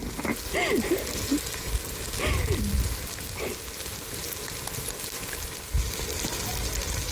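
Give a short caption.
Food hitting hot oil in an aluminium pot over a wood fire.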